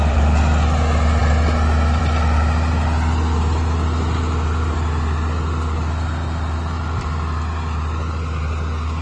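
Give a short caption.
A vehicle engine running steadily at an even pitch, slowly growing fainter.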